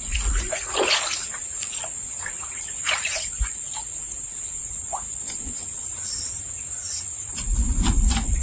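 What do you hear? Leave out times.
Canoe paddle strokes in the water, with splashing and dripping as the canoe is turned around, and now and then a light knock.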